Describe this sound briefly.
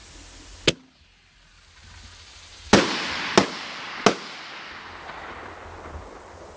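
Consumer artillery shell from the Trilogy kit, a triple-break shell fired from a mortar tube.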